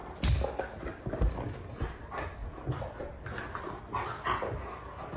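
Two dogs play-fighting: scuffling with dog vocal noises, irregular and short. A sharp loud sound about half a second in is the loudest moment.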